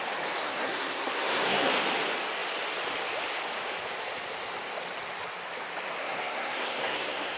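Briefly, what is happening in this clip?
Small ocean waves breaking and washing up the shore.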